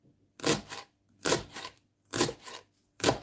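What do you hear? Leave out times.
Kitchen knife chopping a leek on a wooden cutting board.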